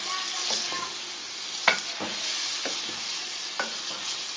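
Liver, onions and a fresh tomato, garlic and ginger paste frying in a pan, a steady sizzle while being stirred, with a few sharp knocks, the clearest about two and about four seconds in. The sizzle is the tomato paste's water cooking off.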